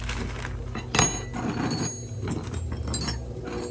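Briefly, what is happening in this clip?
Chrome-vanadium combination wrenches clinking and jangling against one another as they are handled and laid out on a concrete floor. There is a run of sharp metallic clicks throughout.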